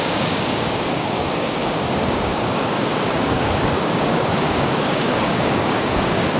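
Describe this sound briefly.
Steady wash of sea surf with wind rumbling on the microphone, swelling and easing slowly.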